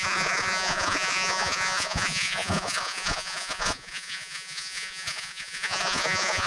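Close rustling and scraping of clothing and the camera against rock in noisy bursts, with scattered knocks, as a caver crawls through a tight cave passage. There is a quieter lull about halfway through.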